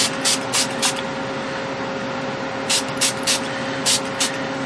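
Dylusions ink spray bottle pumped in short hissing spritzes: a quick run of about five sprays, a pause of nearly two seconds, then another run of about six.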